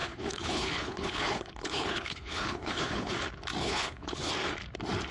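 Hand mixing a bucket of small feed pellets in a plastic groundbait bowl, the pellets freshly wetted with a liquid attractant: crunching and scraping in repeated strokes, a little under two a second.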